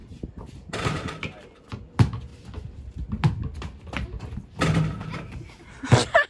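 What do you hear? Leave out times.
Basketballs bouncing on a concrete court and being shot at the hoop: several sharp thuds at irregular intervals.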